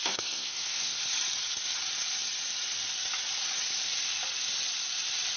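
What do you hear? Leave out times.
Small whole new potatoes sizzling in hot oil in a kadhai while a spatula stirs them, a steady frying hiss.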